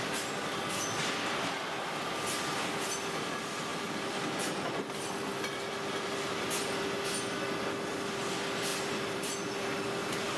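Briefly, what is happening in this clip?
A hot rolling mill rolling red-hot steel rebar: a dense, continuous mechanical din with a steady hum.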